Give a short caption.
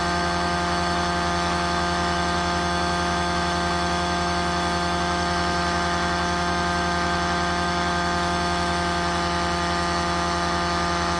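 Motor of a small aircraft heard through its own onboard camera, running steadily at a constant pitch.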